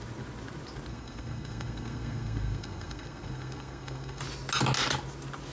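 Pen work on planner paper: faint scratches and ticks of writing, then a short cluster of sharp clicks and taps about five seconds in as a marker pen is handled and touched to the page.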